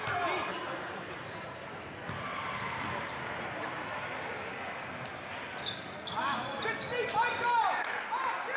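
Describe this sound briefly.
Basketball game in a large, echoing gym: the ball dribbling on the hardwood court amid spectators' and players' voices.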